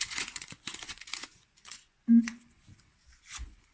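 Foil wrapper of a Pokémon booster pack crinkling and tearing as it is pulled open and the cards are slid out. A sharp knock a little past two seconds in is the loudest sound, with a softer thump near the end.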